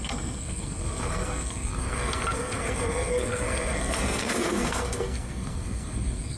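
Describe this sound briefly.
Scattered metal clanks and knocks from a two-wheel hand tractor with muddy cage wheels being rolled down ramps off a trailer.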